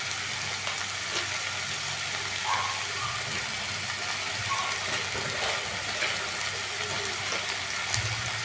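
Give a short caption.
Minced beef, mashed potato and onion sizzling steadily in oil in a frying pan, with a few faint crackles.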